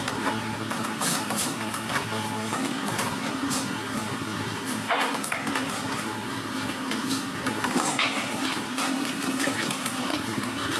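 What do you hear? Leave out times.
Broth simmering and bubbling in a compartmented stainless-steel oden pot, with scattered light clicks over a steady low hum.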